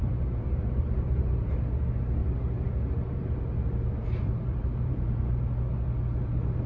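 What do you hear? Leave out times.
JR Kyushu 783 series electric train running at speed, heard from inside behind the cab.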